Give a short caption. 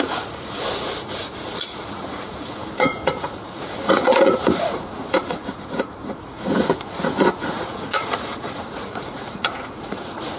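Steel tyre levers clinking and scraping against a tractor's steel wheel rim while a front tyre bead is levered over the rim, in irregular knocks, some ringing briefly.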